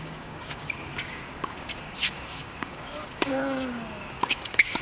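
Tennis rally on a hard court: a string of sharp knocks from the ball coming off rackets and bouncing, coming faster near the end. About three and a half seconds in, a hard hit comes with a player's short grunt.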